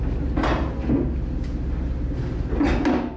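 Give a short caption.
Repeated clanks and knocks of anchor chain and longline gear on the fishing boat's metal rail and chute, over the steady low drone of the boat's engine.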